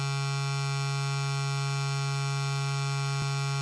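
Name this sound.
goal horn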